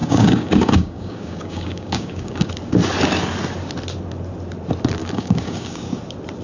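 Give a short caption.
A knife that is not very sharp cuts and saws through packing tape on a cardboard box. The tape tears and crackles, and the cardboard scrapes and crunches in irregular bursts with sharp clicks.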